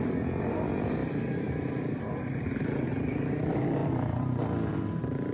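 Motorcycle engines revving and running at high revs, loud and continuous.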